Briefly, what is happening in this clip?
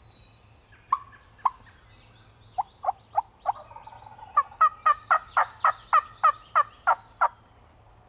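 Brush rustling as someone moves through leafy undergrowth.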